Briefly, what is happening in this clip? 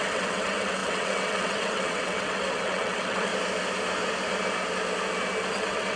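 Steady drone of an idling engine with several held tones, unchanging throughout.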